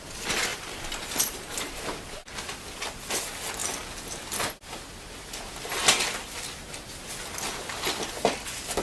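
Fabric backpack being handled and rummaged through: irregular rustling and scraping, with a few sharper scrapes around three and six seconds in.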